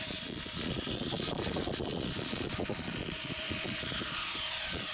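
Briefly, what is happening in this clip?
Align T-Rex 550 3G flybarless electric RC helicopter in aerobatic flight: the high whine of its motor and rotor head with the swish of the blades, its pitch sweeping up and down as the machine manoeuvres.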